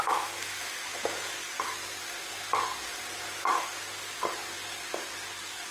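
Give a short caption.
Cooked toor dal being tipped from a pot into a wok of frying drumstick-leaf thoran.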